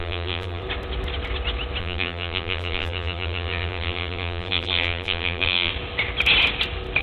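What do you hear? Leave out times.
Dry grass and brush crackling and rustling as an elephant herd moves and feeds through it: a run of quick dry ticks.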